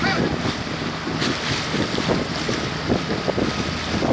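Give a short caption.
Wind buffeting the microphone over the water noise of outrigger canoe paddles, with irregular splashes and knocks from the strokes.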